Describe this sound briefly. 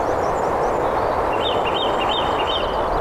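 Outdoor nature ambience.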